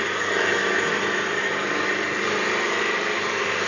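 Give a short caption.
Kyowa electric high-pressure washer pump, just switched on and running steadily with a constant motor hum.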